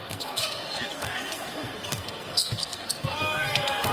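A basketball being dribbled on a hardwood court during live play, with indistinct voices and arena noise underneath.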